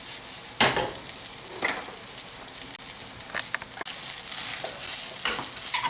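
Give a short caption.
Rice frying in hot oil in a nonstick frying pan, a steady high sizzle, with repeated scrapes and clinks of a metal ladle stirring and turning it.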